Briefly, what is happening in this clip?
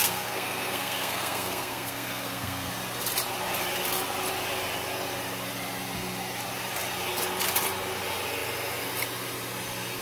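Kenmore upright vacuum cleaner running steadily on carpet.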